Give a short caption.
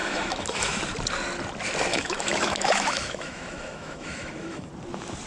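Shallow river water sloshing and lapping as an angler moves through weeds.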